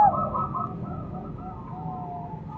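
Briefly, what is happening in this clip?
Zebra dove (perkutut) cooing.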